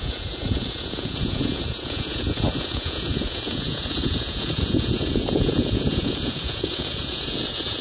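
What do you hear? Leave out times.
Red Bengal flare on a stick burning with a steady hiss.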